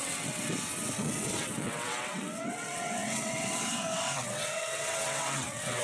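Electric Gaui X3 RC helicopter flying, its motor and rotor head giving a high whine that wavers in pitch over a steady rushing noise from the spinning blades.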